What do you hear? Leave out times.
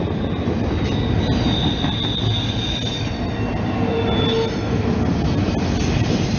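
Double-stack container train's well cars rolling past: a steady rumble and rattle of steel wheels on rail, with high wheel squeal tones that come and go.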